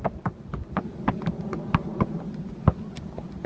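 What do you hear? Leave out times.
Horse's hooves knocking on the loose wooden slats of a temporary board road at a walk: a string of irregular sharp knocks over a steady low hum.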